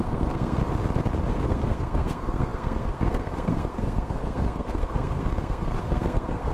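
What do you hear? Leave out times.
Cruiser motorcycle's engine running while riding at steady road speed.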